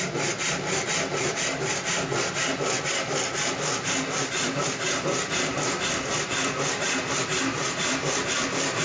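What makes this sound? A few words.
hand saw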